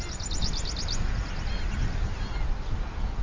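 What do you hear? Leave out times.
Low rumble of wind buffeting the microphone outdoors.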